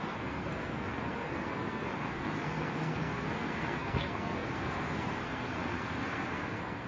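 Steady hum of road traffic from a busy city road below, with a brief high-pitched sound about four seconds in.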